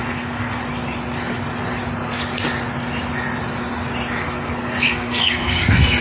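Steady high chirring of insects, with a low steady hum beneath it. A single sharp click comes about two seconds in, and a few short bird chirps and low thumps come near the end.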